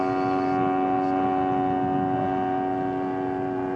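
DLE 55 single-cylinder two-stroke gasoline engine of a large-scale RC Tiger Moth biplane in flight, running at a steady throttle with an even drone. It slowly fades as the plane moves away.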